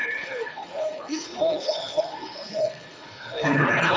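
Indistinct raised voices of people calling out in a sports hall, with a much louder burst of shouting starting near the end.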